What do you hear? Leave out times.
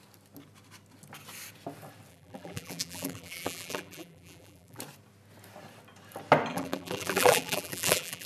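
Cardboard being folded, taped and handled on a metal workbench.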